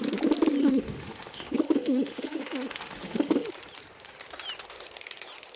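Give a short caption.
Rock pigeon cooing.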